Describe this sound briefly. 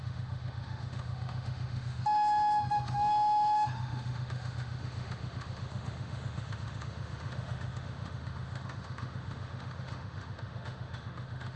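Miniature park train's replica steam locomotive running past with its engine droning steadily.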